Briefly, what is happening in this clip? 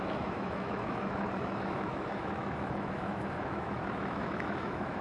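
Steady drone of a RORO cargo ship's diesel engine underway.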